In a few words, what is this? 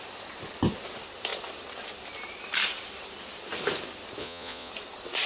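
wood chopping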